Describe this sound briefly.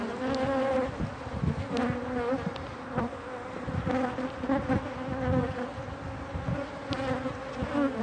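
Honey bee colony buzzing in an open hive: a steady hum of many bees with a low drone and an overtone above it. Scattered short clicks and knocks over the hum.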